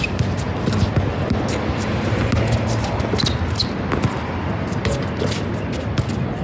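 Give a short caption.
A basketball dribbled on an outdoor hard court, sharp irregular bounces throughout, mixed with players' running footsteps.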